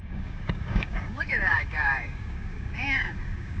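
Steady low rumble of a boat at sea, with two sharp knocks about a second in and brief voices exclaiming over it.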